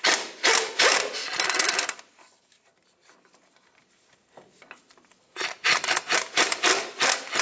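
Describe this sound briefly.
Impact wrench hammering in short bursts, spinning out the 15mm bolts that hold the front axle shaft to the differential. Four bursts with pauses between them.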